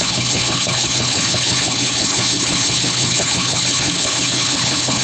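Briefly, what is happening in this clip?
Homemade syringe air pump running: a small yellow plastic DC gear motor turning a crank that pumps a syringe piston, giving a steady whir with fast ticking.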